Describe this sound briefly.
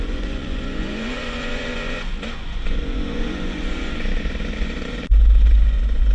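Beta Xtrainer 300 two-stroke enduro motorcycle riding along, the engine revving up and down, with a heavy wind rumble on the microphone.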